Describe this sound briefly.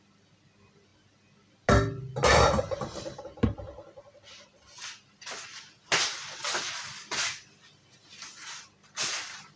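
Dish and kitchen handling sounds: two sharp clinks.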